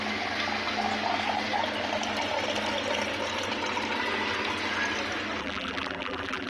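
Milk pouring into a stainless steel milk pitcher, over steady background noise.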